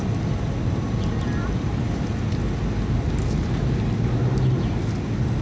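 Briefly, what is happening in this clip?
Vehicle engines idling: a steady low rumble that swells louder a few times.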